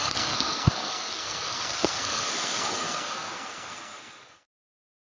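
Steady rush of surf on a sandy beach mixed with wind on the phone's microphone, with two brief knocks from the phone being handled. The sound fades away and cuts to silence about four and a half seconds in.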